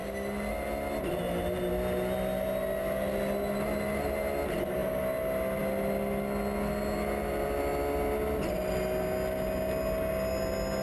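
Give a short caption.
Porsche 911 GT3 RSR race car's flat-six engine heard from inside the cockpit at speed.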